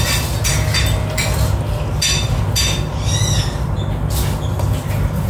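Scattered light clicks and clinks of a spoon against a ceramic bowl as someone eats, over a low steady hum.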